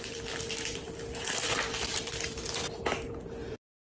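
Paperboard perfume box being handled and opened: rustling and scraping of the card, with one louder scrape about one and a half seconds in and a sharp click near three seconds. The sound then cuts off abruptly.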